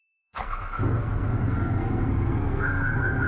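A single high ringing ding fades out, followed by a moment of silence. About half a second in, a Suzuki V-Strom's V-twin motorcycle engine cuts in, idling steadily, with a short run of rapid high beeps near the end.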